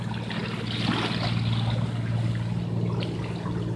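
Small sea waves lapping and splashing against shoreline rocks, with a steady low hum underneath.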